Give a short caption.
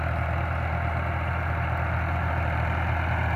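Al-Ghazi farm tractor's diesel engine running steadily under load while it drives a rotavator through a field.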